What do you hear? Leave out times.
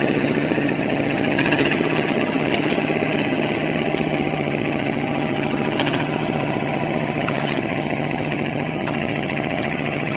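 An engine running steadily.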